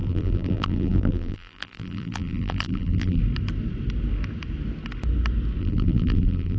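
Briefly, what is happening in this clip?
Thunder rumbling during a heavy thunderstorm, heard muffled through a GoPro's waterproof housing, with raindrops ticking sharply on the housing. The rumble comes in several stretches that start and cut off abruptly.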